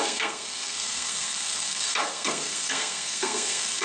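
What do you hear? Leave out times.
Thin-cut carne asada sizzling on a Blackstone steel griddle top while two metal spatulas scrape and clank against the plate, about ten sharp clinks over a steady hiss of frying.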